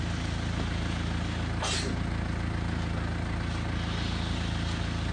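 A vehicle engine idling steadily, with a brief swish about two seconds in as a large plasterboard sheet slides across the stack.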